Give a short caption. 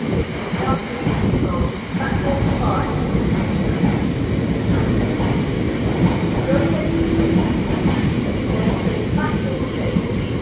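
Freight train of bogie cement tank wagons rolling steadily past, wheels rumbling and clicking over the rail joints.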